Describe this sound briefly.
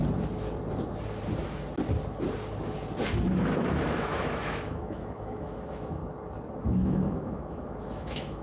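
Scissors cutting hair: faint, sharp snips spaced irregularly, with a few louder dull knocks and rustles.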